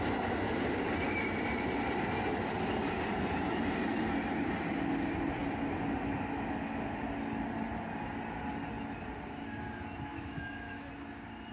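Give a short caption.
R46 subway train rolling on the rails and slowing.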